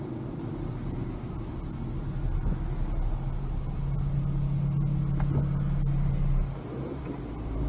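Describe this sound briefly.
Car engine and road noise heard from inside the cabin through a windshield dashcam's microphone: a steady low rumble.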